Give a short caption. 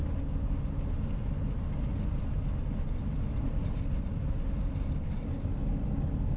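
Steady low rumble of a vehicle driving at highway speed, heard from inside the cab: engine and tyre noise with a fainter hiss of road and wind.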